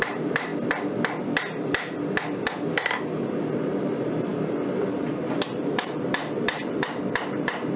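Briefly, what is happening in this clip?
Hand hammer striking red-hot steel on an anvil as a rail spring clip is forged out into a blade.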